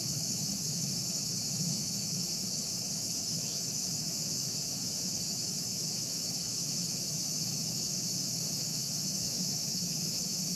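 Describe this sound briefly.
Steady, high-pitched chorus of insects shrilling without a break, over a low steady rumble.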